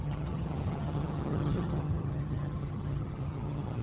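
Road traffic noise from passing vehicles, as a steady low rumble.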